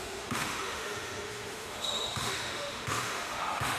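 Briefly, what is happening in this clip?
Basketball bouncing on a hardwood gym floor during a game, with players' and spectators' voices carrying through a large gym hall.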